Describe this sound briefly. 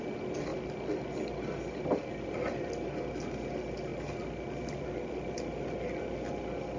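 Close-up mouth sounds of chewing sauce-covered nachos: soft, wet chewing with a few sharp clicks.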